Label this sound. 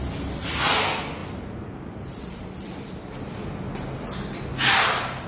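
whoosh effect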